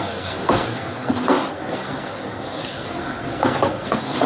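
Hand kneading crumbly whole-wheat biscuit dough in a bowl: soft rubbing and pressing, with a few light knocks against the bowl, several of them close together near the end.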